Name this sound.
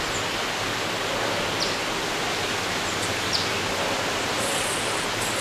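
bird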